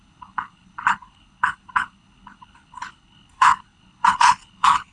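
Plastic spoon tapping and scraping against a small plastic tub while scooping boiled chicken into a glass bowl: a string of light, irregular clicks, the loudest few in the last couple of seconds.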